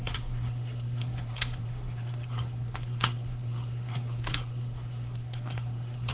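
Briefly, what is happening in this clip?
Irregular clicking of a computer mouse and keyboard, as with Alt-clicks and clicks of the clone stamp tool in Photoshop, over a steady low hum.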